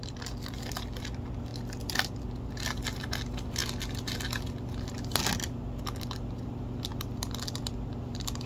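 Small clear plastic bag crinkling and rustling as it is handled and searched, with irregular sharp crackles, two louder ones about a third of the way in and past the middle.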